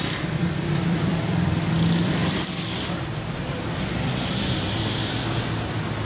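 Road traffic: the engines of cars and other motor vehicles running steadily.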